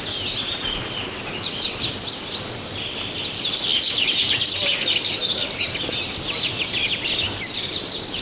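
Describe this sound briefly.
Songbirds singing: phrase after phrase of fast, high trills and chirps with short gaps between, over a faint steady outdoor hiss.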